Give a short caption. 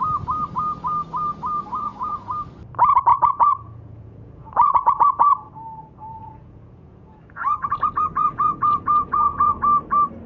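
Zebra doves (perkutut) cooing.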